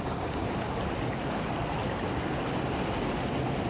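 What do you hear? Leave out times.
A small waterfall pouring into a rock plunge pool: a steady, loud rush of falling water, its tone changing suddenly a few times as the shots change.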